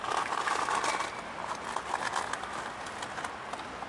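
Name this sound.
outdoor ambience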